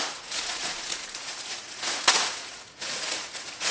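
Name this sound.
plastic bag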